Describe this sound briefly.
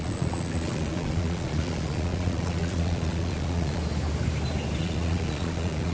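Steady outdoor woodland ambience: an even hiss over a low rumble.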